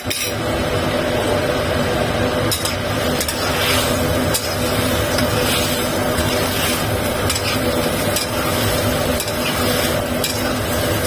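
Metal spatula scraping and knocking irregularly against a wok while stir-frying scallops and snow peas in sauce, with a light sizzle. A steady hum runs underneath.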